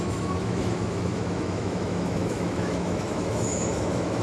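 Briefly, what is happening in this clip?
Inside an MTR M-Train metro car pulling out of a station into the tunnel.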